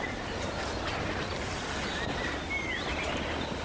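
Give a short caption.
Birdsong in spring woodland: scattered short chirps and calls over a steady faint background hiss.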